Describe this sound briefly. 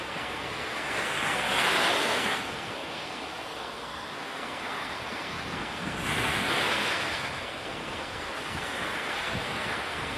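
Seaside wind and small waves washing onto a shingle shore.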